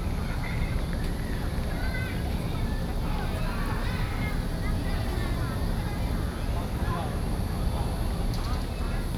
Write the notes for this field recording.
In the Plaza, Holiday Many tourists, Very hot weather